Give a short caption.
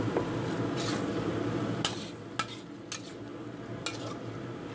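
Metal spatula stirring boiled chicken pieces through chilli spice paste in a frying pan, with a light sizzle.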